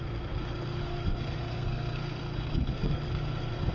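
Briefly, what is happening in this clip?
Outboard motor of a coaching launch running steadily.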